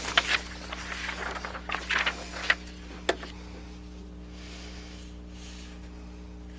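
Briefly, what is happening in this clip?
A sheet of overhead-projector transparency being handled: two sharp clicks.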